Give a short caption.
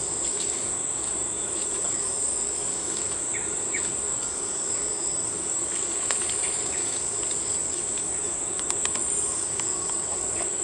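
Jungle insect chorus: a steady high-pitched buzz.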